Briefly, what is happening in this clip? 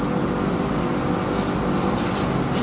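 Steady machine hum with several constant pitches over a low rumble.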